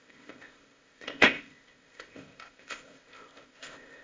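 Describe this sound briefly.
Light clicks and taps of hands fastening a fan cable inside a desktop computer's metal case.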